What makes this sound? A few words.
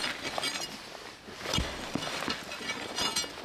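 impacts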